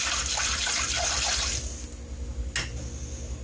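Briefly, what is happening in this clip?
A whisk stirring milk into a butter-and-flour roux in a nonstick saucepan, a quick run of soft swishing and scraping strokes.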